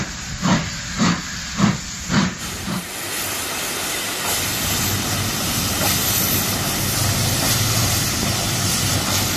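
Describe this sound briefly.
Steam locomotive working.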